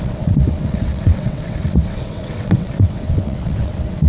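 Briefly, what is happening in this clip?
Irregular low thumps and knocks, about a dozen, over a steady faint electrical hum: camera handling noise as the camera is swung to follow a flying owl.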